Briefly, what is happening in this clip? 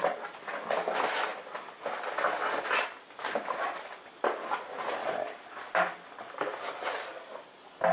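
Cardboard shipping box being opened by hand: tape scraped and torn, flaps pulled open, and plastic air-pillow packing crinkling as it is lifted out. Irregular sharp knocks and snaps.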